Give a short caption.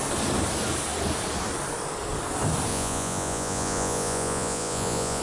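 Water jetting steadily from a hose-fed spray wand onto a car's paint and glass, rinsing the shampoo off.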